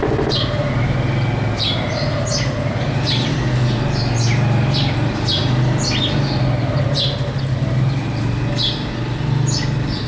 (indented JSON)
{
  "title": "安岐, Jinning Township - Small villages",
  "date": "2014-11-03 09:06:00",
  "description": "Birds singing, Wind, Small villages\nZoom H2n MS+XY",
  "latitude": "24.46",
  "longitude": "118.33",
  "altitude": "17",
  "timezone": "Asia/Taipei"
}